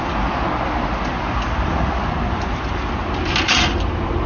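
Steady low background rumble, with one short rasping scrape about three and a half seconds in as the raw steaks are handled over the metal smoker grate and wire rack.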